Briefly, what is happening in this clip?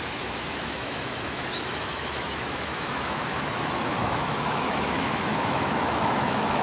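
Steady rush of river water pouring over a low dam.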